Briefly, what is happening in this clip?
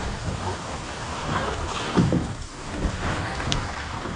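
Water splashing and lapping against the hull of a Sunfish sailboat under way, with wind buffeting the microphone and now and then a louder slap of water.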